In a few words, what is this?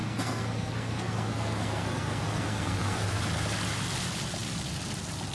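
pickup truck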